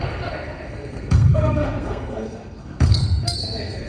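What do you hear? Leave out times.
Indoor volleyball being played: irregular thuds of the ball struck by players' forearms and hands and bouncing on the hardwood gym floor, echoing in a large hall.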